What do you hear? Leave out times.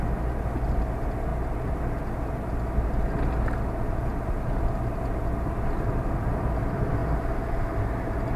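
A car on the move heard from inside the cabin: a steady low rumble of road and engine noise with a faint whine that rises slowly in pitch. A few short clicks stand out.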